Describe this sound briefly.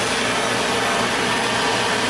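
Handheld gas torch burning with a steady rushing hiss as its flame is played over a heat-shrink boot on a coaxial cable splice.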